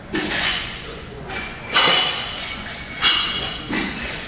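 A loaded Olympic barbell with bumper plates being pulled from the floor and caught in a clean, echoing in a large gym. About four sharp, loud sounds come roughly every second and a half, each ringing on briefly: clanks of the bar and plates mixed with shouts of encouragement.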